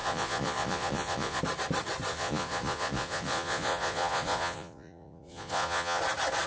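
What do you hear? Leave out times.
Sanding block with 220-grit paper rubbed back and forth along a mandolin's frets to level them, in quick, even strokes.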